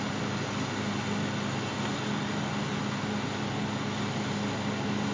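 New Holland CX820 combine harvester running steadily while cutting wheat: a constant drone of engine and threshing machinery with a steady low hum.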